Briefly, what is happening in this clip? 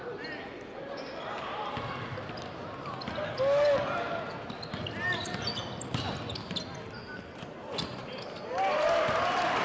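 Live game sound in a large gym: a basketball dribbling on the hardwood court, sneakers squeaking, and crowd voices and shouts.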